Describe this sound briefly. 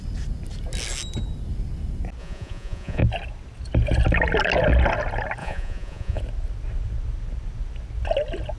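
Muffled water noise and gurgling around an action camera dipped under the lake surface, with a low steady rumble.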